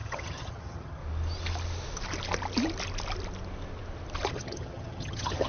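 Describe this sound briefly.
Water splashing and sloshing as a hooked rainbow trout thrashes at the surface while being reeled in on a spinning rod, with many short scattered splashes and clicks over a steady low wind rumble on the microphone.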